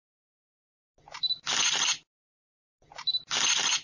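A camera shutter firing twice, about a second in and again near the end. Each time a short high beep comes first, then a quick run of sharp clicks.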